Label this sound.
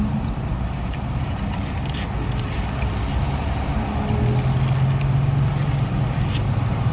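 car engine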